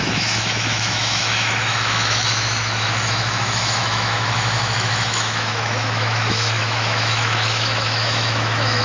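Heavy engine of vintage earthmoving machinery running steadily with a deep drone. For a few seconds in the middle the drone pulses in an even rhythm, then it evens out again.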